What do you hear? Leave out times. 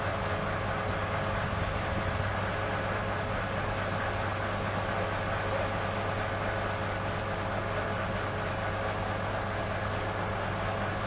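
Fire engine running steadily at the scene of a building fire: a continuous engine drone with a steady low hum that does not change.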